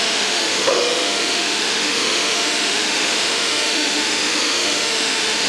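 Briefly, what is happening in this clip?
Steady machine hum and shop noise in a steel-plate forming workshop.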